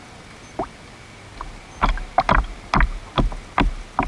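Small waves slapping and plopping against the hull of a drifting RC boat, with no motor running: one faint plop about a second in, then a quick run of about seven sharp slaps starting about two seconds in.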